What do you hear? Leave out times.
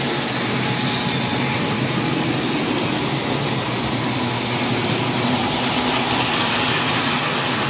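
O gauge model trains running on three-rail metal track: a steady rolling clatter of metal wheels and electric motors.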